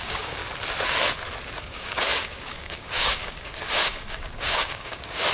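Nylon camping hammock being handled and adjusted: a series of short fabric swishes and rustles, about one a second.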